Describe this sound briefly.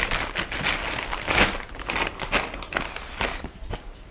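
Plastic courier packaging crinkling and rustling as it is handled and pulled open.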